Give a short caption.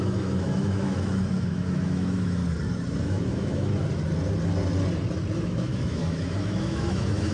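Demolition derby cars' engines running and revving together, a loud continuous mix with pitch rising and falling.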